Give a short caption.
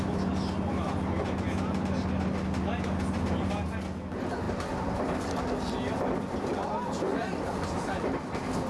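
Running noise inside a moving JR East HB-E300 series hybrid train (Resort Asunaro).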